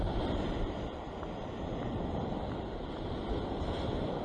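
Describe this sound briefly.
Surf breaking and washing over a rock shelf, with wind buffeting the microphone.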